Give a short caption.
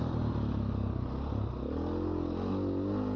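Dirt bike engine under throttle on a trail ride, its pitch rising and falling again and again as the rider opens and rolls off the throttle.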